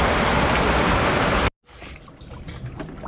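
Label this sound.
rain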